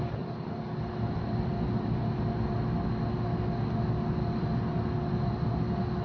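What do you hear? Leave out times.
Steady mechanical hum over a low rumble.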